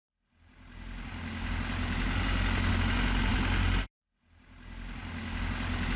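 Dubbed tractor engine sound: a steady low engine rumble that fades in, cuts off abruptly about three and a half seconds in, and fades back in half a second later.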